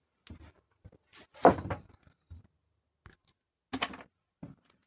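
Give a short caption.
Food packages, jars and plastic containers being handled and set down in a wooden under-seat storage bin: a run of separate knocks, thunks and rustles.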